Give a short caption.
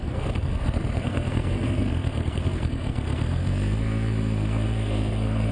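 Onboard sound of a Suzuki GSX750 motorcycle's four-cylinder engine under way.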